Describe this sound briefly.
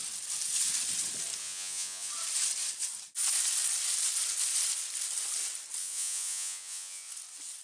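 Cattle pulling at and chewing dried tree hay, leafy branches cut mainly from ash and elm: a steady rustling and crackling of dry leaves and twigs.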